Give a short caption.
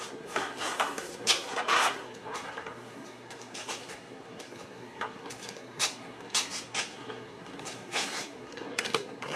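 Steel gantry-crane parts knocking and clanking irregularly as they are fitted together.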